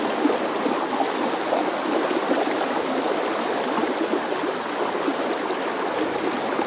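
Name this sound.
river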